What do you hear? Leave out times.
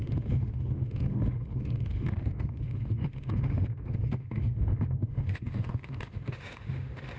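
Speedboat engine running at speed, a steady low drone under the rush of wind and water.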